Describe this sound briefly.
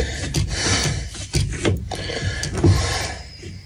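Handling noise: irregular rubbing and a few light knocks of things being moved about on a workbench.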